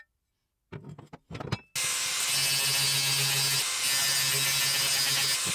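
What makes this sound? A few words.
angle grinder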